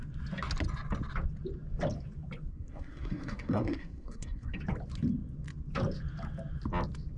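Water dripping and lapping against a small boat's hull, with irregular small clicks and taps of a wet baitfish and hooks being handled on an esky lid, over a steady low hum.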